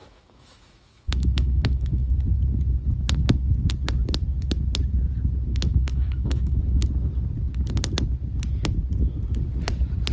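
Wood campfire burning, starting abruptly about a second in: sharp, irregular crackles and pops of the burning wood over a steady low rumble.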